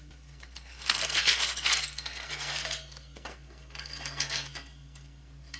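Metal frame poles of a portable garage clinking and scraping together as a pole section is worked onto the bottom of a leg. The clatter is loudest for about two seconds starting half a second in, followed by a few lighter knocks.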